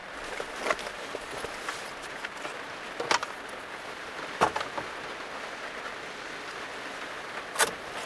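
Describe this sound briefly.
Rain falling steadily on a small van, heard from inside the cabin as an even hiss, with scattered sharp clicks and knocks in the first two-thirds.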